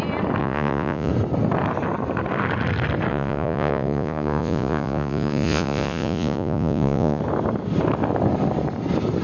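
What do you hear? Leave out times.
Wind buffeting the microphone over the steady running of a motorcycle and its tyres on the road, heard from the rider's seat, with a few brief louder swells as the ride goes on.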